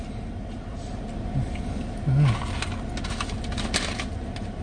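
Foil-lined snack bag crinkling as it is picked up and handled, a run of crackles about two and a half to three and a half seconds in, over a steady low hum.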